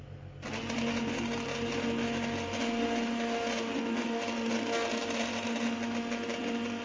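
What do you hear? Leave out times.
Hand-held immersion blender motor running in a pot of boiled carrot soup, puréeing the vegetables.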